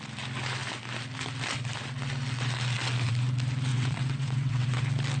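Bubble wrap crinkling and crackling as hands pull it open, with a few sharper crackles, over a steady low hum that grows louder in the second half.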